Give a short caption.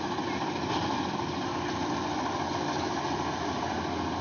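Marksan Mudmaster MS-1200 tracked rice combine harvester running steadily as it cuts and threshes standing rice, its engine and machinery making a loud, even mechanical noise.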